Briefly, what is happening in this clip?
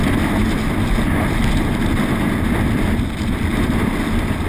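Downhill mountain bike ridden fast down a dry grass and dirt track, heard from a camera on the bike: continuous tyre noise over the ground, rattling of the bike and wind on the microphone, with the rider breathing hard.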